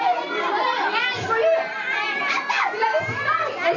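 Many young children talking and calling out at once, overlapping voices in a large hall.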